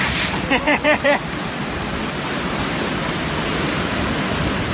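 Ocean surf breaking and foaming against black shoreline rocks, a steady rushing wash. About a second in, a voice gives three short syllables.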